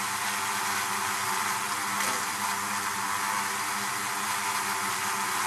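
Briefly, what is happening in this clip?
Steady buzzing hum of a mass of honey bees, a low droning pitch over a dense hiss.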